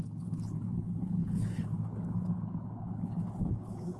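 Small fishing boat's engine running steadily at a low idle, with a dull thump shortly before the end.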